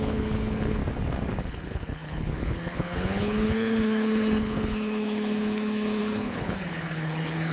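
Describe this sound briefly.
Old Polaris snowmobile's two-stroke engine running hard at high, steady revs under way.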